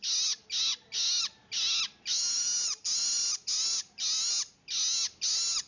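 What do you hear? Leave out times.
Juvenile long-tailed shrike (cendet) giving its harsh, arching 'loloan' begging calls, the gaping hunger call of a young bird.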